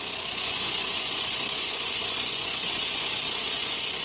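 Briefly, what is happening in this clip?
BPI 112 quarry drill rig boring a blast hole into rock: a steady, loud drilling noise that runs without a break.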